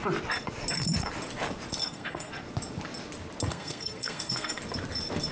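Two small dogs play-fighting, with a short falling cry from a dog right at the start and another about a second later, then scattered light knocks and scuffles.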